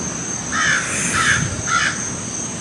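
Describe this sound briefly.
Outdoor ambience: a steady high insect drone.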